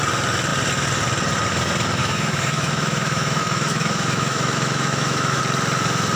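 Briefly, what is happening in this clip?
A steady mechanical drone like a running engine, with a constant high whine over a low hum and no change in pace.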